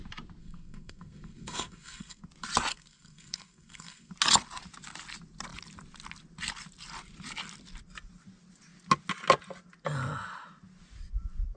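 Irregular crunches and sharp clicks, scattered at uneven intervals, with a steady hiss starting near the end.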